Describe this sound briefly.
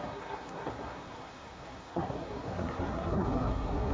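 Thunder and rain.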